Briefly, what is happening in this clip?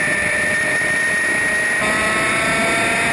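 Racing go-kart engine heard from on board at race pace, its pitch climbing on the straights and dropping under braking for the corners, over and over.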